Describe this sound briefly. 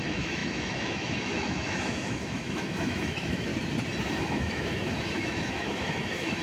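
Freight train of tank cars and covered hoppers rolling past close by, wheels clattering over the rail joints.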